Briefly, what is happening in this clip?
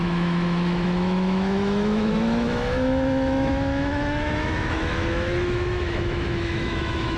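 2007 Honda CBR1000RR Fireblade's inline-four engine at track speed, pitch climbing through the gears and dropping on the brakes for corners.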